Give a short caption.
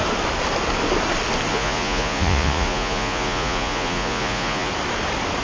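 Shallow creek water rushing steadily over rocks and riffles.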